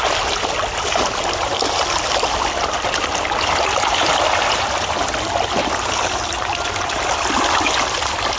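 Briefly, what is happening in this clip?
Water churning steadily with many small splashes as a crowd of fish thrashes at the surface of a pond, feeding on scattered fish feed.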